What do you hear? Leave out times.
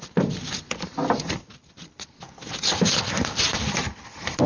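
Handling noise on a phone's microphone: irregular rustling, rubbing and sharp knocks as the phone is moved about and handled.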